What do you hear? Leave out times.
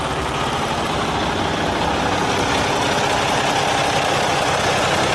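Cummins ISX15 inline-six diesel engine of a 2014 Kenworth T660 idling steadily with the hood open, right after being started.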